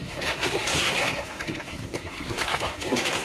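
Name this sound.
sea water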